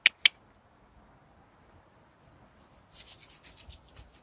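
Three short, sharp squeaks in quick succession right at the start, then about a second of footsteps crunching in deep snow a few seconds in.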